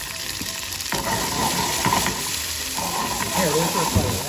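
Halved cherry tomatoes sizzling in hot oil in a small nonstick frying pan with garlic, chili and mint, a steady hiss, with one sharp knock about half a second in.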